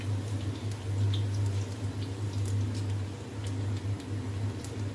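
Chopped garlic frying in hot oil in an iron wok, sizzling with scattered small pops, over a steady low hum.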